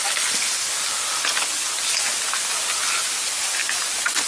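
A knife scoring and splitting the bark of a cinnamon tree trunk: scattered short, crisp cracks and scrapes, the sharpest right at the start and a pair near the end, over a faint steady hiss.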